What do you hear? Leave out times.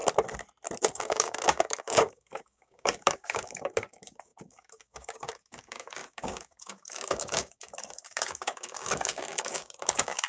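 Stiff clear plastic packaging tray crackling and crinkling in the hands, in irregular bursts of rustling with sharp clicks, as an action figure is worked out of it with some difficulty.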